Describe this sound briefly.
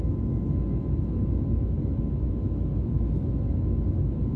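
Steady roar of a jet airliner's engines and airflow in flight, heard inside the passenger cabin, with a thin steady whine over it.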